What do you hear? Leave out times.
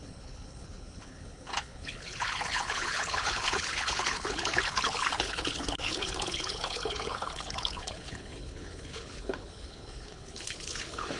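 Water splashing and sloshing as jute leaves (ewedu) are washed by hand in a strainer dipped in a basin of water, in two longer spells of splashing with quieter trickling between. Occasional sharp knocks of the strainer against the metal basin.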